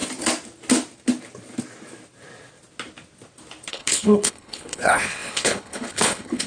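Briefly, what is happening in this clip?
Hard plastic clicking and knocking as the brush-roll cover is clipped back onto the underside of a Vorwerk VR300 robot vacuum and the robot is handled and turned upright.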